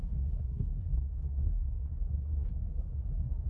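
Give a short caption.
Steady low rumble of an outdoor phone recording, wind buffeting the microphone, with a few faint ticks.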